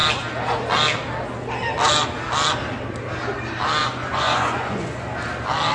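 Domestic geese squawking, with about seven loud, harsh honks in quick, irregular succession. A steady low hum runs underneath.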